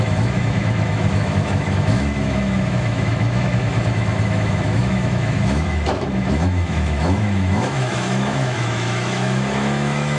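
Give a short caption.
Lada 21074 Group A rally car's four-cylinder engine, heard from inside the cabin, held at steady raised revs at the stage start.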